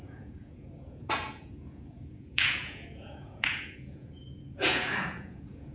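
A snooker shot: cue and balls clicking sharply four times over about four seconds, from the cue striking the cue ball to balls colliding, with the last click the loudest.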